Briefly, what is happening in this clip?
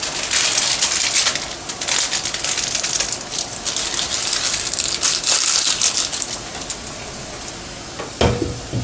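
Instant noodle blocks sitting in a frying pan of steaming hot water, with a steady faint hiss.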